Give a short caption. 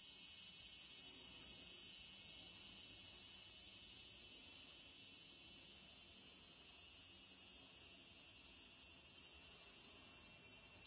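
Large brown cicada (aburazemi, Graptopsaltria nigrofuscata) singing close by.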